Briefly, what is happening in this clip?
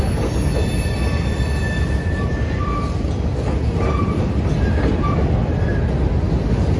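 Freight cars rolling across a steel girder railway bridge: a loud, steady rumble of wheels on rail, with short high wheel squeals now and then.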